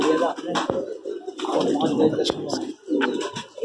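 Domestic pigeons cooing, with a few sharp clicks about a second in, two and a half seconds in and just at the end.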